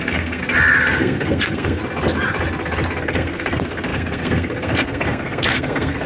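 JCB 3DX backhoe loader's diesel engine idling with a steady low rumble, with a few sharp clicks and knocks and a short rasping sound about half a second in.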